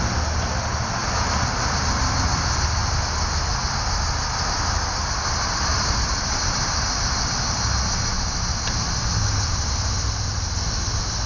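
Steady rumbling hiss of background noise, with one sharp click near the end.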